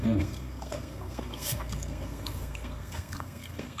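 A person chewing a mouthful of fried chicken and sambal, with faint wet clicks and smacks of the mouth.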